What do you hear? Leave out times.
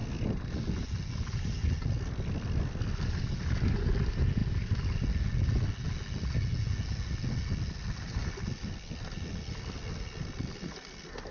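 Wind buffeting the microphone of a camera on a moving cyclocross bike, over the rumble of tyres rolling on a dirt trail, with occasional knocks as the bike goes over bumps.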